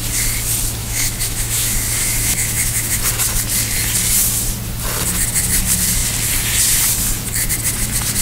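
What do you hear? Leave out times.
Hands rubbing and stroking over skin and hair during soft-tissue work on the neck and head: an irregular soft, scratchy rubbing, with a low steady hum underneath.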